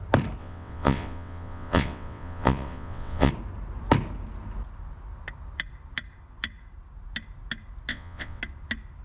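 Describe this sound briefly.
A club hammer striking a wooden board set on the top edge of a flat asbestos-cement sheet, driving the sheet into sand as foundation formwork.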